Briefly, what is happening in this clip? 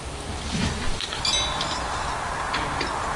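Scattered light clicks and rattles of computer power-supply cables and their plastic connectors being handled and pushed into a motherboard.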